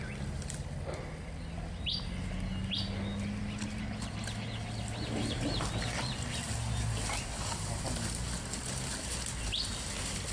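A bird calling several times in short, rising chirps, over a low steady hum and faint scattered clicks.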